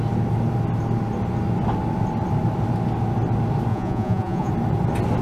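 Interior running noise of a Keihan Rakuraku limited express train at speed: a steady low rumble with a faint constant whine above it. There is a light click near the end.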